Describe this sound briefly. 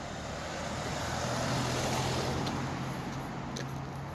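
An SUV driving past close by.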